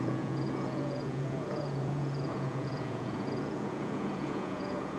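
Outdoor ambience: an insect chirping in short high pulses, about two a second, over a low steady hum that weakens about three seconds in.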